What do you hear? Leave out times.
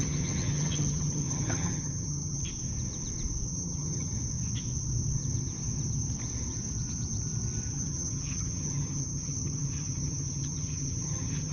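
Steady high-pitched drone of insects in the marsh, with a low rumble underneath.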